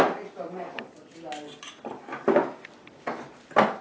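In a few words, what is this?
wooden toy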